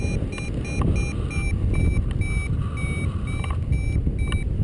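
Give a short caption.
Wind rushing steadily over the microphone of a paraglider in flight.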